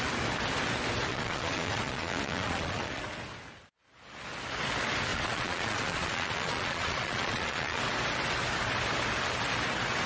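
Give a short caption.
Rain falling steadily.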